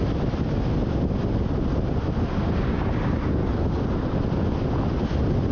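Steady wind and road noise of a moving car, a low rumble with wind buffeting the microphone.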